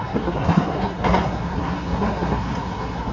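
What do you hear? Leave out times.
Electric commuter train running at speed, heard from inside the front car.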